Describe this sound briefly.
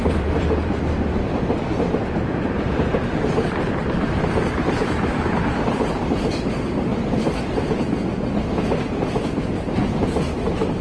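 JR Freight Koki container flat wagons rolling past on the rails, wheels clicking repeatedly over rail joints.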